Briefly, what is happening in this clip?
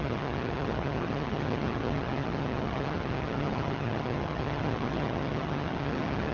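Steady rushing of Vernal Fall's falling water close by, a dense even roar with no change in level.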